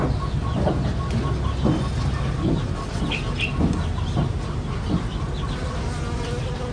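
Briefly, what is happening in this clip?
A flying insect buzzing: a steady low drone that wavers in pitch.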